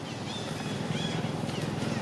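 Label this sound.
animal calls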